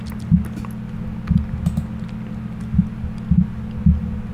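A handful of irregular computer mouse clicks and scroll-wheel ticks with soft desk knocks, over a faint steady low hum.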